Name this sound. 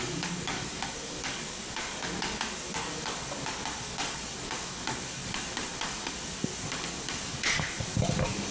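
chalk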